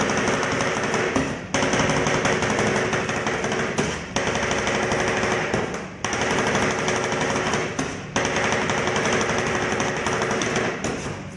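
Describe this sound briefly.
Two flat steel spatulas chopping ice cream mix rapidly against a frozen steel cold plate, the stage of rolled ice cream making where the mix is worked until it freezes.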